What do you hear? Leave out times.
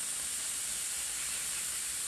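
Pressure cooker letting off steam.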